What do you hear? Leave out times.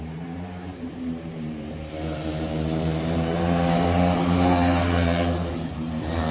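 Motorcycle engine accelerating.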